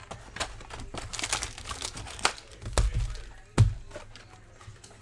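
Plastic wrapping crinkling and tearing as a Panini Chronicles Football trading-card hobby box is unwrapped and opened. The cardboard box knocks dully twice, about three and four seconds in, and the second knock is the loudest sound.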